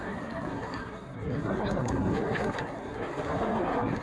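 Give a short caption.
Mountain bike rolling over rough ground and cobblestones, its tyres rumbling and its parts rattling with scattered clicks. Wind buffets the camera microphone in surges.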